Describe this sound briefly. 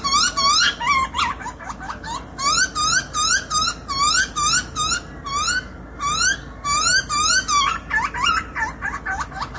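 Juvenile butcherbird begging for food.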